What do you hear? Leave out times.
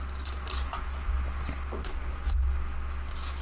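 Tarot cards being handled: a few light, faint clicks and slides of card against card.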